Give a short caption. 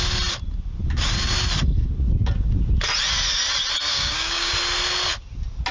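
Cordless drill with a 3/8 socket spinning hex bolts out of an aluminium trimmer-rack bracket. It runs in about four short bursts with brief pauses between them, and the motor whine rises in pitch as it spins up each time.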